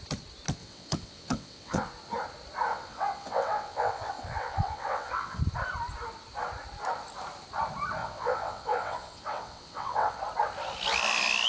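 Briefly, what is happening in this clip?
Corded power drill driving screws through birch slats into birch poles in short runs, with knocks of wood on wood between them. The longest and loudest run.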